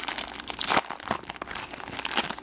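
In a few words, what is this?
foil wrapper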